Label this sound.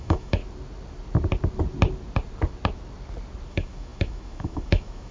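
stylus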